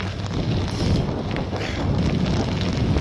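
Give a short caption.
Wind buffeting an action camera's microphone as a mountain bike rolls fast over a gravel track, with tyres crunching and frequent clicks and rattles from the bike over the bumps.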